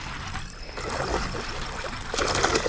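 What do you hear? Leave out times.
Water splashing and gurgling at the pond's surface, in uneven surges.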